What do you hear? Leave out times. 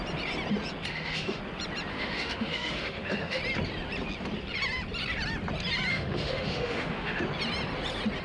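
Many birds calling at once in short, arched cries, over a steady low background noise.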